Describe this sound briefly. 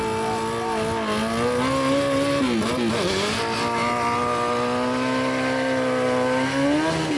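Motorcycle engines revving hard during burnouts, the pitch swinging up and down over and over as the rear tyre spins.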